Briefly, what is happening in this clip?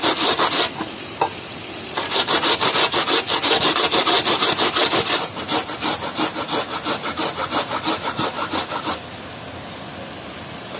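Onion being grated on a stainless steel box grater: quick, rhythmic rasping strokes in two long runs with a short pause between them.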